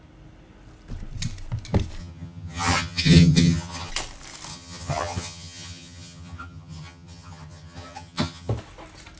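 Trading card boxes and packaging being handled on a table: scattered knocks and taps, a louder rustle and scrape about two and a half to three and a half seconds in, then a few sharp clicks near the end.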